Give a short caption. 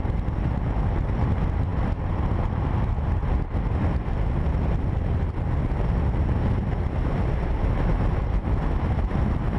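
2008 Jeep Wrangler JK's 3.8-litre V6 running through a Flowmaster 40 Series exhaust, a steady low drone while cruising at an even speed, with road and wind noise.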